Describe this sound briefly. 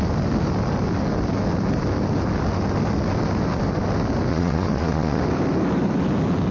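Yamaha R3's parallel-twin engine with a full exhaust running flat out near 190 km/h, under heavy wind rush on the microphone.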